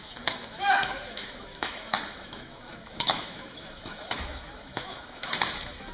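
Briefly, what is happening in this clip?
Badminton rackets hitting shuttlecocks and players' footfalls on a sports-hall floor: many sharp, irregular hits from this and neighbouring courts, over a steady murmur of voices in the hall.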